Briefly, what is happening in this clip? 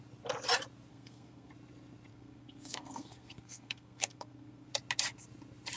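Trading cards and their packaging being handled on a wooden table: scattered soft rustles, scrapes and light clicks, with a faint steady hum underneath.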